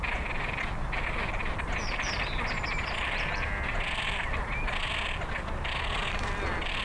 Soundscapes > Nature
AMBBird Great crested grebes nesting and many other birds, in the reeds by a forest, Lindesnäs, Sweden
Recorded 10:10 09/05/25 Along the shore there’s maybe 20 nests made of old reed. Grebes sit in them and swim around, making different noises. However there’s about 10 different other birds heard less prominently in the recording, (including blue tits, different gulls, coots, reed buntings, starlings, geese, blackcaps, and chiffchaffs). In the beginning a train passes and a person walks past in a call, otherwise nothing but birds. Zoom H5 recorder, track length cut otherwise unedited.
Ambience, Black-headed, Bunting, Crested, Forest, Grebe, Gull, Karlskrona, Morning, Nesting, Reeds, Seagull, Sweden, Water